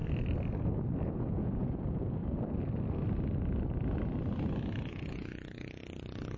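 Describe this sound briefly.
Motorcycle running during a ride, with wind rushing over the microphone; the engine pitch rises and falls a few times.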